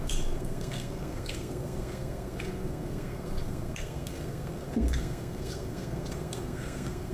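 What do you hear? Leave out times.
Eating sounds.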